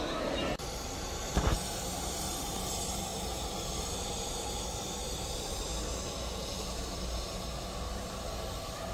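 Steam locomotive standing at the platform, hissing steam steadily, with a single thump about a second in.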